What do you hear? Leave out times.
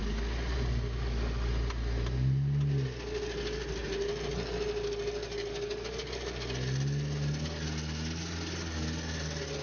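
Off-road 4x4's engine revving up and falling back several times as it drives through deep water and out onto the bank, with a steady wavering whine above it and water splashing against the body.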